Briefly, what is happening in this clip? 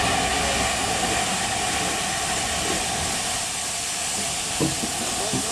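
Steam locomotive, the A4 pacific 60009 Union of South Africa, standing with a loud, steady hiss of escaping steam.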